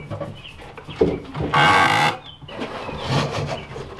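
Chickens clucking, with one loud, short cry about two seconds in.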